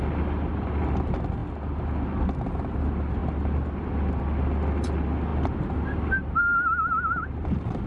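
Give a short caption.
Steady road and engine noise inside a van's cab cruising at about forty miles an hour: a continuous low drone with tyre noise.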